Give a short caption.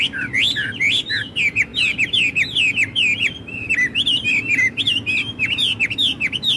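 Blackbirds chattering in a dense run of quick, sharp calls over a steady low background rumble.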